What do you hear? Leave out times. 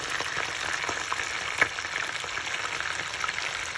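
Whole fish shallow-frying in hot oil in a pan: steady sizzling and crackling.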